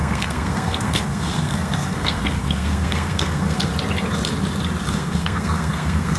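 People chewing McDonald's French fries: soft chewing and scattered small mouth clicks over a steady low hum.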